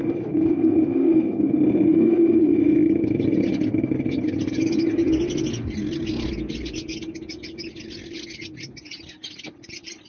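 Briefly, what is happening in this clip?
Small paint roller being worked back and forth on a painted board, giving short squeaks and scrapes.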